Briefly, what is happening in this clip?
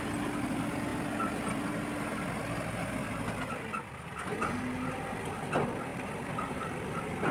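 Diesel engines of a backhoe loader and a farm tractor running steadily, their pitch shifting a little as they work, with scattered short knocks and clanks. The sound changes abruptly a few times.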